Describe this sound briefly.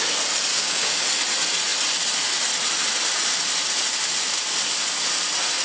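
Welding arc of an automatic circumferential welding machine burning steadily as one continuous, even hiss.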